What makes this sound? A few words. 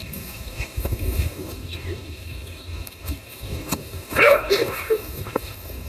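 dog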